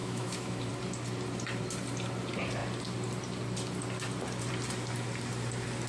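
Ambient background noise: a steady low hum with scattered small clicks and knocks.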